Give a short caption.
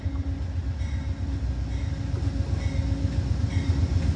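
Amtrak GE Genesis diesel locomotive hauling stainless-steel passenger cars, approaching and passing at speed.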